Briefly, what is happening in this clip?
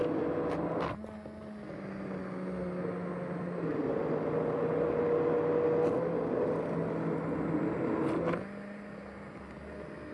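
Hand-held immersion blender running with its blade submerged in a pot of thick roasted-vegetable soup.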